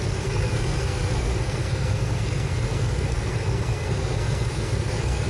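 Air rushing over a sailplane's cockpit canopy in flight, a steady low rumble.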